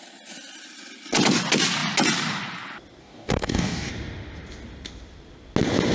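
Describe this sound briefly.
Fireworks going off.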